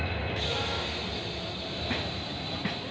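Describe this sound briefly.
Passenger train running, its wheels clattering over rail joints and points.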